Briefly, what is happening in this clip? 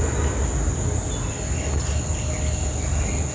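Steady high-pitched insect chorus that holds at an even pitch throughout, over a low rumble, with a few faint clicks.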